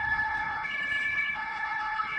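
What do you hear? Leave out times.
Several emergency vehicles' two-tone sirens (German Martinshorn) sounding at once, loud and starting abruptly. Their alternating high and low notes overlap out of step at different pitches.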